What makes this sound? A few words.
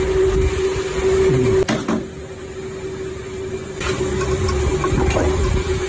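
hand tool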